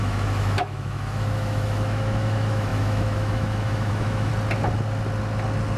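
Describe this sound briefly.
Case 580K backhoe's four-cylinder diesel engine running steadily while the backhoe boom and bucket are worked.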